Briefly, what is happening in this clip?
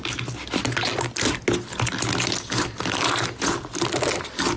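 Hands squeezing and kneading soft slime, with dense squishy, crackling popping sounds.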